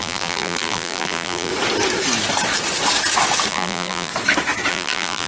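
African wild dogs feeding on an impala carcass: faint chewing and tearing, heard as scattered sharp clicks, with a few soft short dog sounds.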